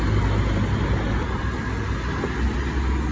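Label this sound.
road traffic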